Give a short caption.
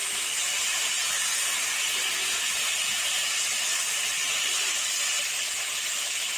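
Snakehead fish and potato curry sizzling steadily in a metal pan while a spatula stirs it.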